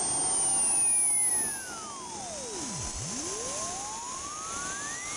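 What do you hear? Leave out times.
JetJoe 1400 model jet turbine engine running, a steady roar with a thin high-pitched whine that climbs steadily in pitch as the turbine speeds up.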